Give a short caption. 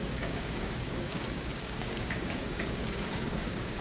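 Steady rain falling, an even hiss with a few sharper drop ticks here and there.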